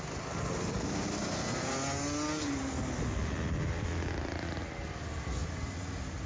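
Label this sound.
go-kart engine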